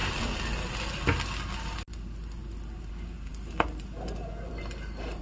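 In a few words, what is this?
sizzling pan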